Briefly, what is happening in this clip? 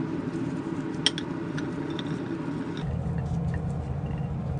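Rusty steel bolts handled in a rubber-gloved hand over a ceramic plate of penetrating oil.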